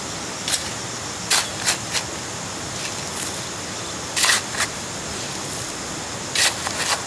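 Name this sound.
handling objects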